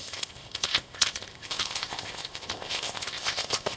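Sheet of letter stickers and clear plastic packaging crinkling and rustling as they are handled and slid back together, many quick irregular crackles.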